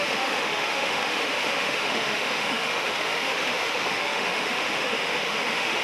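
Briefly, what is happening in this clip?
Shallow river rapids: fast water rushing and churning over boulders. It makes a steady, even rush with no breaks.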